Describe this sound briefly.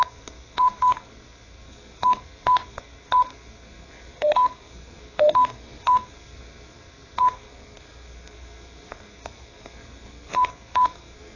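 Keypad beeps from a Relm RPV3600A+ portable two-way radio as its buttons are pressed: dozens of short single beeps in irregular runs, nearly all at one pitch with a few lower beeps among them.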